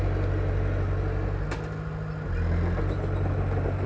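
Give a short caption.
Komatsu bulldozer's diesel engine running as it pushes soil.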